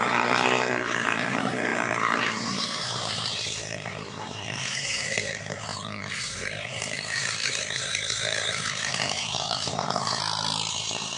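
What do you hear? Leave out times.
Tractor diesel engine running steadily under heavy load while dragging a weighted disc harrow through soil.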